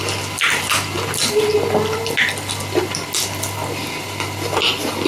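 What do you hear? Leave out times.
Close-miked wet chewing and lip smacking of a person eating rice and beans porridge, a run of irregular sharp wet clicks and smacks. A faint steady low hum runs underneath.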